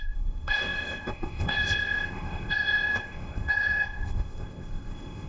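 A car's warning chime dings about once a second and stops about four seconds in, over the car's engine rumbling low. The engine grows louder toward the end.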